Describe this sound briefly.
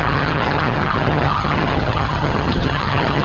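Wind buffeting a cyclist's camera microphone while riding fast on a road bike: a steady, loud rushing rumble.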